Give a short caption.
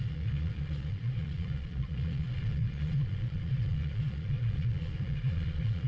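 HÉV suburban electric train running through a tunnel, heard from the driver's cab: a steady low hum over the rumble of wheels on rail.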